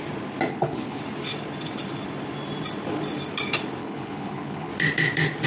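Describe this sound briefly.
A metal spoon scraping and clinking against a stainless-steel mixer-grinder jar and steel bowl while thick urad dal batter is scooped out.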